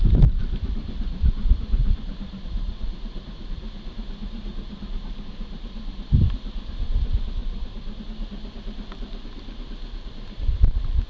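Steady hiss of rain, with low rumbling gusts of wind buffeting the microphone near the start, about halfway through and again near the end.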